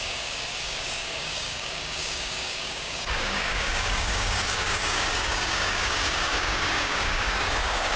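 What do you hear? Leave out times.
Boeing 737-900ER's CFM56 jet engines at takeoff power.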